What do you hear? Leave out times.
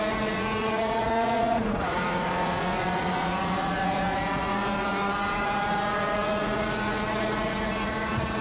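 Honda race car's four-cylinder engine heard from inside the cockpit at racing speed. Its pitch climbs steadily in long pulls through the gears, broken several times by drops as the driver lifts, brakes and shifts for corners.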